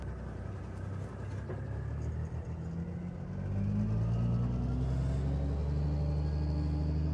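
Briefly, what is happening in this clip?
Semi truck's diesel engine idling.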